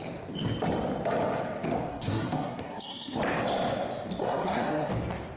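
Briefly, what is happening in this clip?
Racquetball rally: the hollow rubber ball cracking off racquet strings and smacking the court walls and floor in quick succession, echoing around the enclosed court, with sneakers squeaking on the floor between shots.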